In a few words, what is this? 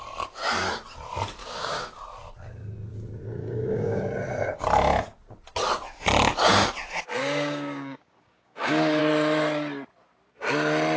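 wild cat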